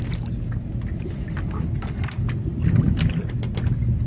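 A small fishing boat's outboard motor idles with a steady low hum, with faint small knocks and water sounds from the line being handled at the side.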